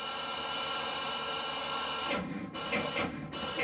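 Electric starter motor on the bus's Detroit Diesel two-stroke 71-series engine whirring in one long try of about two and a half seconds, then three short bursts, without the engine turning over: the one charged battery is too weak to crank it.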